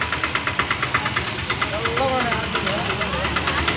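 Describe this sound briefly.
A vehicle engine idling.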